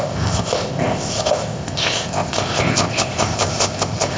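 Chef's knife slicing fresh ginger on a wooden cutting board: three separate knife strokes in the first two seconds, then quick, even chopping at about five strokes a second as the ginger is cut into fine strips.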